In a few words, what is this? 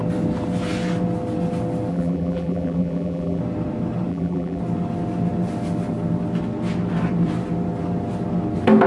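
machine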